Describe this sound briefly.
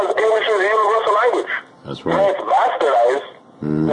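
Talking in several phrases broken by short pauses.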